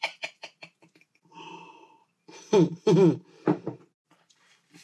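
A woman's soft laughter: short breathy puffs at first, then three louder voiced laughs about halfway through.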